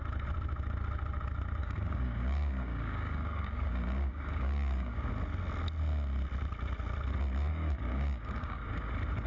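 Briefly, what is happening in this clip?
Engine of an off-road vehicle running under way, heard from a handlebar-mounted camera, with heavy wind buffeting on the microphone; the low rumble comes and goes unevenly.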